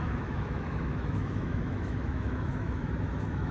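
Steady low rumble of truck engines and traffic noise, an even drone with a faint hum and no distinct events.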